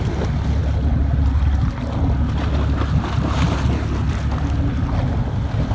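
Sea water washing and splashing along the boat's side as a gray whale swims just under the surface, with wind buffeting the microphone as a steady low rumble.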